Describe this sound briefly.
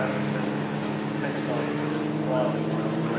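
Engines of two pre-war sports racing cars running hard together through a corner.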